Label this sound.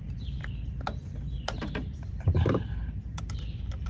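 bird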